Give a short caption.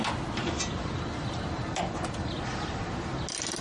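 Ratchet wrench clicking in quick runs while it turns out the bolts of a car's rubber rear brake hose.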